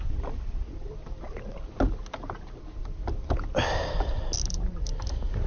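Small boat drifting on calm sea: a steady low rumble of water against the hull, with a sharp knock about one and a half seconds in and a brief rush of noise around four seconds.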